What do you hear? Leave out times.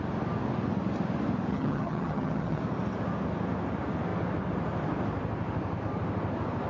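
Steady road traffic noise from cars driving on a busy street.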